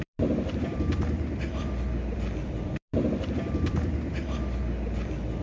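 Outdoor background noise: a steady low rumble with a few short, high chirps. The same stretch of about two and a half seconds plays three times over, each time cut off by a brief silence.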